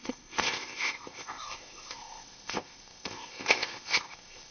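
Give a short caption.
A kitchen knife tapping on a wooden cutting board as small fish are cut: about six separate sharp knocks spread irregularly, over a faint steady high-pitched background hum.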